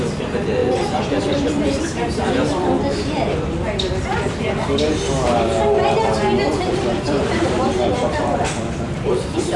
Venise, Italie - Waiting zaporetto
Waiting for vaporetto at Zitelle, Venezia, Zoom H6